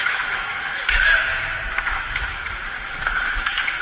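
Ice hockey skates scraping and carving on rink ice, with sharp clacks of sticks and puck a few times, the loudest just at the start.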